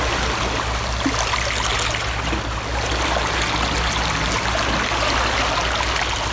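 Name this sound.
sea water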